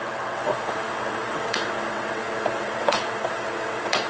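Sharp single clicks at irregular spacing, three loud ones about a second apart with a few fainter ticks between, over a faint steady electrical hum.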